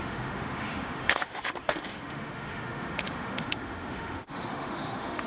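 Steady outdoor background noise with a few sharp clicks and taps, most of them clustered about one and a half seconds in. The sound drops out for an instant near the end.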